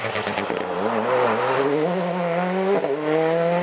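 Rally car engine accelerating hard, its pitch climbing, with a sharp break for an upshift about three seconds in before it climbs again.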